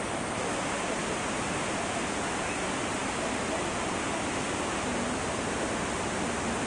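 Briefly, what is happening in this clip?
Steady rushing of a swollen, fast-flowing river in flood, the churning whitewater giving an even, unbroken noise.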